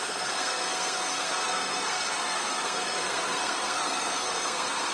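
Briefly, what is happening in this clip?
Power drain-cleaning machine running steadily while clearing a kitchen sink drain clogged with grease.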